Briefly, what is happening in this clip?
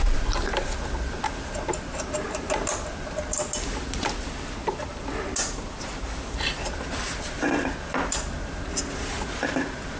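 Irregular light clicks and taps, a couple of dozen, as a wooden toothpick prods and flips the small hinged parts on the front of a brass 1:32-scale model steam locomotive.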